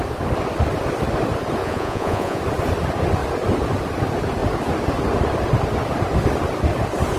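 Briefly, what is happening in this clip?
Steady rushing background noise with no speech, with a few brief low bumps scattered through it.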